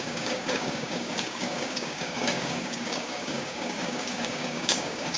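Close-up mouth sounds of someone eating noodles: wet chewing and smacking in irregular clicks, with one sharper smack about four and a half seconds in, over a steady background hiss.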